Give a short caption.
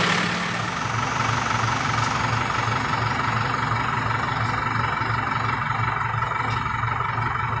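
A tractor engine running loud.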